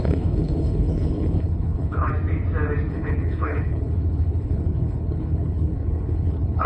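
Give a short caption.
Steady low rumble inside a Great Western Railway diesel multiple unit carriage.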